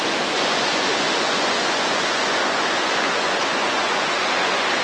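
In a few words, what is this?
water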